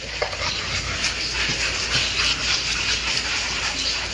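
American bully puppies and an adult American bully play-fighting and scuffling together, with a steady rustle and small scattered clicks.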